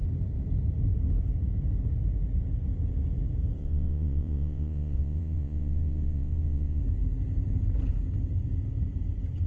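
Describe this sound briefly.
Steady low rumble of a Boeing 787-9 airliner's engines and airflow heard inside the cabin.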